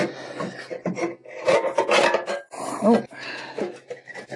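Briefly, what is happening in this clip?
New sheet-steel mower muffler scraping and clanking against the steel mower frame and engine as it is worked by hand up into its mounting position.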